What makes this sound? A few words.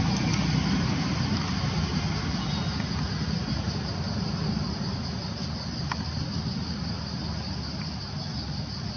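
insects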